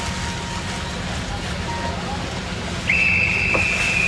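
Steady low rumble of wind and boat engine noise on open water. Near the end a high whistle sounds, one steady note held for over a second.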